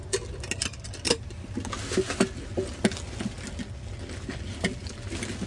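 Handling noise of a metal canister and its lid: scattered short clicks and knocks, with some rustling as it is pushed into a nylon duffel bag.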